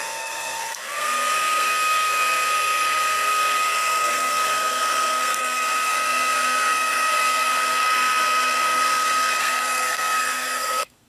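Handheld craft heat tool blowing, with a steady motor whine over the rush of air. About a second in there is a click and the whine steps up in pitch and gets louder. Near the end it cuts off suddenly, followed by a few light clicks.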